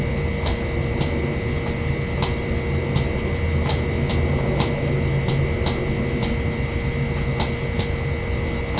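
Light, irregular clicks of a stylus tip tapping and lifting on a tablet screen while handwriting, about twenty in all, over a faint steady electrical tone.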